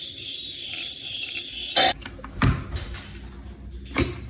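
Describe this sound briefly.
Liquid pouring from a steel bowl onto rice in a rice cooker's inner pot.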